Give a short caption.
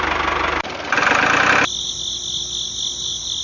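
Small electric gear motor of a homemade toy tractor running, with its whirring and the wheels' rumble heard in short takes separated by abrupt cuts. Between them, a high, steady, shrill whine with a fast pulsing texture.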